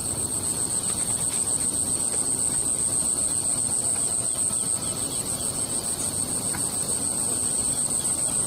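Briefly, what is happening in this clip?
Steady, high-pitched insect trill, finely and rapidly pulsing, with a fainter lower trill beneath it.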